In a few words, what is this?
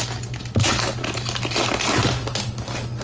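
card pack wrapper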